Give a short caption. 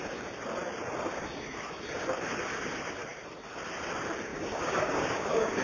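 Rushing hiss of noise on a recorded telephone call, swelling and fading slowly, with no voices.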